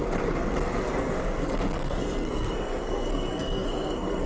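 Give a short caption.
R32 subway car running along the track: a steady loud rumble of steel wheels on rail and traction motors.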